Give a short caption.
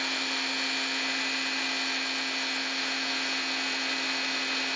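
Angle grinder running steadily, its abrasive cutoff disc grinding through a strip of hard tool steel. The low hum of the motor dips briefly a few times.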